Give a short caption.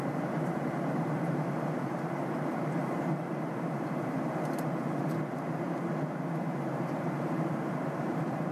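Steady drone of an airliner in cruising flight, heard inside the cabin: engine and airflow noise, unchanging throughout.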